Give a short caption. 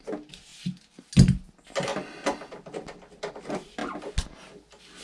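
Clicks and knocks from handling a small hand tool and the brass propeller on an RC boat's prop shaft.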